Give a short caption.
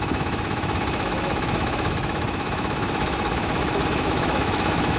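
Boat engine running steadily, a constant drone with a steady whine.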